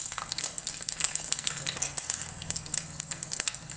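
Spices sizzling in hot oil in an aluminium kadai, a steady hiss with many small sharp crackles and pops.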